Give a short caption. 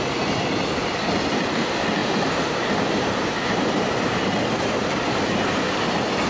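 Freight train container wagons passing close by at speed.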